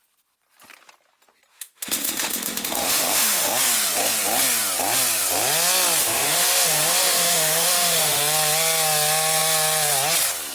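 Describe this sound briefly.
Makita two-stroke petrol chainsaw with a 45 cm bar, revved up and down in repeated throttle blips.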